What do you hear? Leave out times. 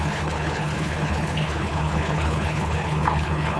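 Several pans of curry sauce bubbling and simmering over gas burners, over a steady low hum from the kitchen. A few light metal clinks from ladles and pans.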